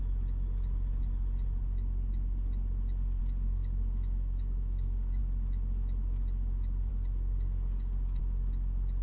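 A semi-truck's diesel engine running steadily at low revs, heard inside the cab, with a light, even ticking about three times a second over it.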